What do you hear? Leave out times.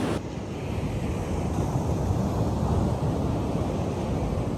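Surf breaking and washing up a sandy beach, a continuous rushing wash.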